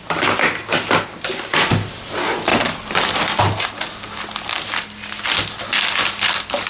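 A cardboard box being opened and handled by hand: flaps and the cardboard insert scraping and crinkling in quick irregular clicks, with two louder knocks about one and three seconds in.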